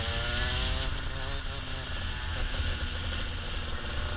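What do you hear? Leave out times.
Racing go-kart engine at full race pace, heard from on board: its pitch climbs as the revs rise along the straights and drops off into the corners, several times over. A steady low rumble of wind and vibration runs underneath.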